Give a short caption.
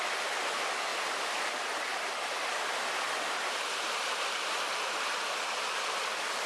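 Steady, unbroken rush of water from a fast-flowing rocky stream.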